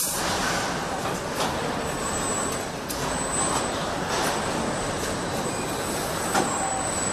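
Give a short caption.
Car assembly plant machinery running in a steady din.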